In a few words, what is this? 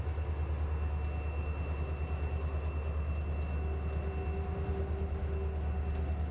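freight train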